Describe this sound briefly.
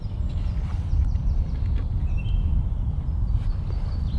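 A steady low rumble with the knocks of wooden sticks laid on leaf litter, and woodland birds chirping, one in a quick repeated trill.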